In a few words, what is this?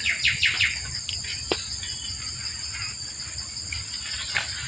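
birds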